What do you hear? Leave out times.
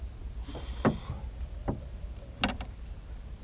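Scattered light clicks and knocks of fishing tackle and line being handled in a small boat, over a low steady rumble.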